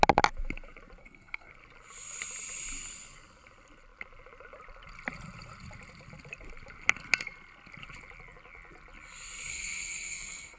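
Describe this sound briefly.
Diver breathing underwater on an open-circuit scuba regulator.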